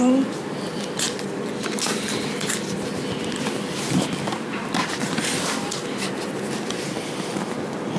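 Pages of a paperback book being turned and handled: several sharp papery rustles and taps at irregular intervals.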